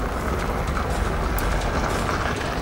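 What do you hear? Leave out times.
A car driving up a dirt road.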